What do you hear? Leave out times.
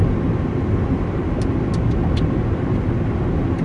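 Steady low road noise heard inside a car cruising on a freeway: tyre rumble and engine hum, even throughout.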